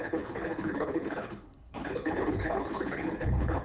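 Choppy, garbled playback of a video clip's soundtrack being scrubbed through on an editing timeline. It comes in two stretches of about two seconds each, split by a short gap, with a low thud near the end.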